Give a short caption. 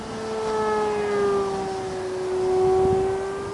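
Electric motor and propeller of an E-flite Carbon-Z Yak 54 radio-controlled aerobatic plane whining in flight. The pitch slides down and back up, and the sound grows louder and softer several times as the throttle and the plane's distance change.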